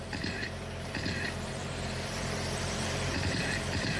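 Electric brushless-motor radio-controlled sprint cars racing around a small oval, their motors whining in short bursts as they pass, then a rising hiss of cars running close, over a steady low hum.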